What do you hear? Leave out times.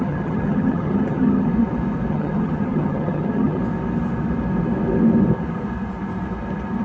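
Cabin noise of an Airbus A320neo holding on the ground with its engines at idle: a steady hum with a constant whine.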